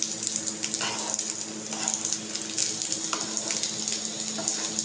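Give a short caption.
Wooden spatula stirring boiled rice in a hot nonstick kadhai.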